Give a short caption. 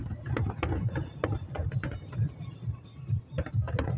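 Aerial fireworks going off.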